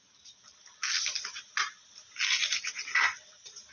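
Kitchen knife slicing spring onion stalks on a plastic cutting board: four short cuts starting about a second in, two of them ending in a sharp tap of the blade on the board.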